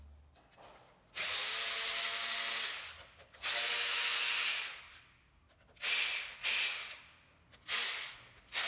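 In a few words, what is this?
cordless ratchet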